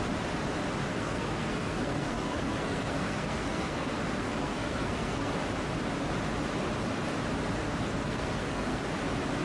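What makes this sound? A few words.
room tone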